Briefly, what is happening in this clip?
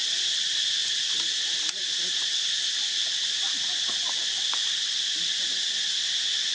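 A steady, high-pitched insect chorus drones without pause.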